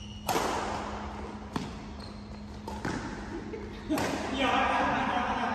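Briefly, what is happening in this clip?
Badminton rally: a string of sharp racket hits on the shuttlecock at irregular intervals, each echoing in the large sports hall, with players' voices between them.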